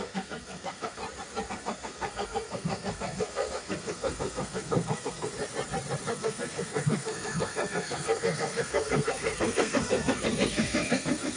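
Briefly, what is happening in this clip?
Steam locomotive No 4 Loch, a Beyer Peacock 2-4-0 tank engine, working a narrow-gauge train with a steady beat of chuffing exhaust and a hiss of steam.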